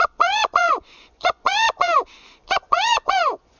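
Hand-held rubber-band-reed quail call blown through cupped hands, giving the California valley quail's three-note "chi-ca-go" call three times, each call a short note followed by two longer notes that rise and fall in pitch.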